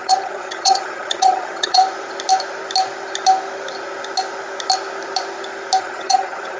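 Small plastic propellers on a tiny-whoop drone being turned by hand, with faint sharp ticks about twice a second as the blades tap the duct guards.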